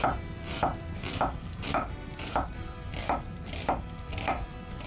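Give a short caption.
Chef's knife slicing a red onion on a wooden cutting board.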